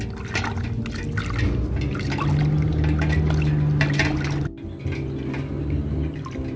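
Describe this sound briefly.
Water splashing and dripping in a metal basin as hands rub and lift duck eggs in it, with short irregular splashes and drips.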